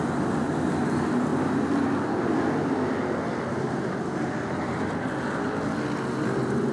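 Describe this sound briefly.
A pack of BriSCA F1 stock cars racing close together, their V8 engines running loud and unbroken, the pitch wavering up and down as the cars ease off and accelerate through the bends.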